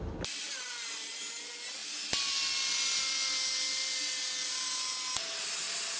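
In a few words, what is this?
angle grinder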